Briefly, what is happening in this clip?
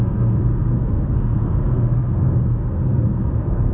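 Steady cabin noise of a Chevrolet Malibu 1.35T cruising at about 100 km/h on the expressway: an even low rumble of tyres, road and engine heard from inside the car.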